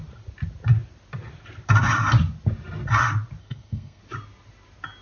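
Hand fretsaw blade rasping back and forth through a small block of wood in short, uneven strokes, the two loudest about two and three seconds in.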